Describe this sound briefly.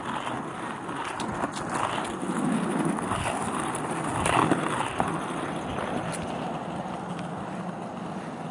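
Skateboard wheels rolling over an asphalt path.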